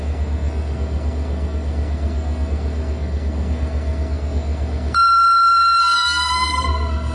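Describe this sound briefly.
Romanian CFR class 64 (GM) diesel-electric locomotive approaching slowly with its engine running in a steady low drone.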